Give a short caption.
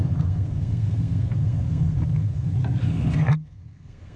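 Plastic kayak being dragged up a shallow creek by a wading person: water splashing and sloshing around the hull and legs over a heavy low rumble.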